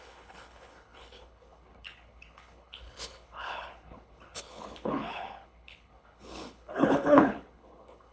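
Close-miked eating sounds: a person eating with breathy sniffs and slurps in about three short bursts, the last and loudest near the end.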